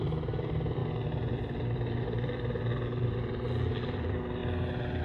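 Large-scale electric RC model of a Bell AH-1F Cobra helicopter flying past with a 3.25 m rotor, giving a steady hum of several held tones from its motor and rotor.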